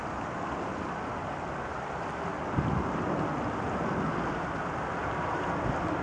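Jet airliner climbing after takeoff: a steady rumble of its engines. Wind is buffeting the microphone, with gusts about two and a half seconds in and again near the end.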